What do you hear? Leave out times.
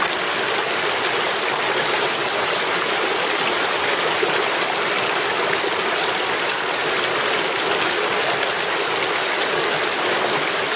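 A small mountain stream running over a low cascade of logs and branches: a steady, even rush of water that does not change.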